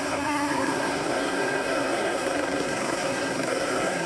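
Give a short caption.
Wei Jie WJ-30P thread winding machine running steadily, its electric motor humming at a constant speed as it winds embroidery thread onto cones.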